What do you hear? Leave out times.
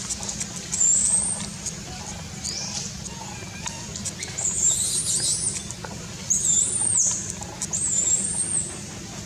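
Baby macaque squealing.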